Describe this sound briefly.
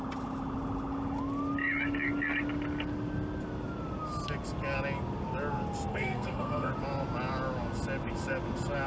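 Police car siren heard from inside the patrol car.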